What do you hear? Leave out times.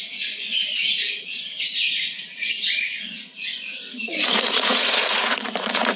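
A crowd of small birds chirping and chattering in quick high calls.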